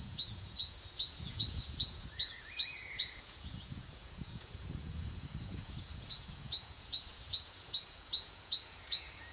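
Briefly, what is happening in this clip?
Outdoor birdsong.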